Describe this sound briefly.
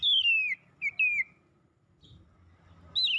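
Oriental magpie-robin (kacer) singing.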